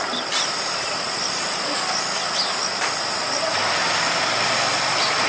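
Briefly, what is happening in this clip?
Steady high-pitched insect chirring, like crickets, over outdoor background noise, with a few faint clicks.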